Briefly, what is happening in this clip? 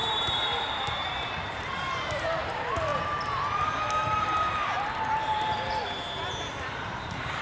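Volleyballs being struck and bouncing against a steady din of indistinct voices and shouts in a large, echoing sports hall, with a few short high whistle blasts now and then.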